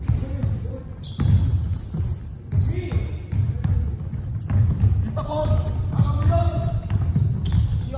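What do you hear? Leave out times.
Basketball bouncing on a hardwood gym floor during play, repeated knocks ringing in a large hall, with players' voices calling out now and then.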